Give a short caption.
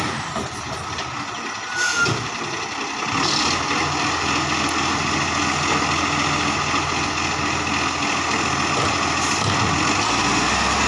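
Dennis Eagle side-loader garbage truck collecting wheelie bins: its diesel engine idles and revs up in bouts to drive the hydraulic lifting arm, with short air-brake hisses.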